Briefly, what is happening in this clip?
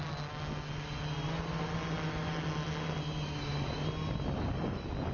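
Small multirotor drone's electric motors and propellers whirring steadily, the pitch shifting up and down as it flies, with a noisy rush of air.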